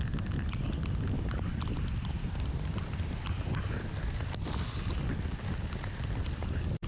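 Steady low rumble of a car driving on a wet road, with many scattered light ticks over it. The sound cuts out for an instant near the end.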